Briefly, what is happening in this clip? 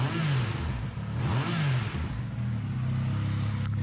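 Triumph Speed Triple 1200 RS's inline-three engine idling through an SC Project CRT slip-on muffler.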